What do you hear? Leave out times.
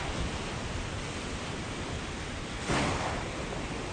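Thunderstorm: a steady, loud rush of heavy rain and wind, broken by several sharp cracks of thunder.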